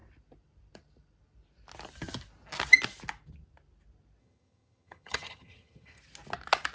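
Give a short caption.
Latex modelling balloons being handled: rustling, rubbing and squeaks of the rubber, with scattered small knocks.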